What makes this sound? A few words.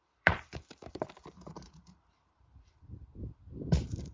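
pétanque boule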